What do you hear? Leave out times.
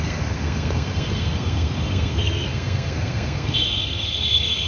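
Busy road traffic: trucks and buses run past close by with a steady low rumble.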